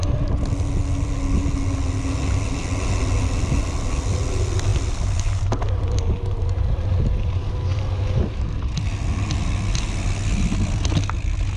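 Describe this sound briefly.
Electric mountain bike riding a dirt trail, heard from a rear-mounted action camera: heavy wind rumble on the microphone and the knobby rear tyre rolling and crunching over dirt, with a motor whine that rises and falls in pitch.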